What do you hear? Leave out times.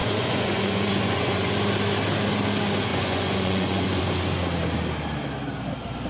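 Caterpillar D6R bulldozer's diesel engine running steadily while the dozer pushes soil.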